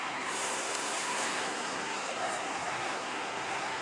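Steady street noise from buses and road traffic: an even wash of sound with no distinct events.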